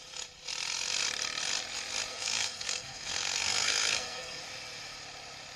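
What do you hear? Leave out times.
Motorcycle engine running hard with a buzzy, pulsing note, swelling in two loud spells as it is revved and accelerated.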